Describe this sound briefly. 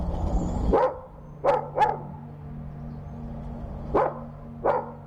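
A dog barking.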